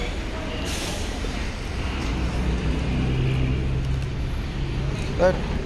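Low rumble of road traffic with buses on the road, a brief hiss about half a second in, and a steady engine hum from about two and a half to four and a half seconds in.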